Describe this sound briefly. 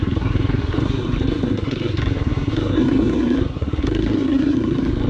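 KTM 350 XC-F dirt bike's four-stroke single-cylinder engine running steadily under way on trail, its pitch shifting up and down with the throttle. Scattered short clicks and knocks run through it.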